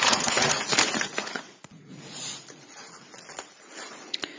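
Paper wrapping crinkling and rustling as hands unfold it, loudest over the first second and a half, then softer rustles with a couple of sharp crackles near the end.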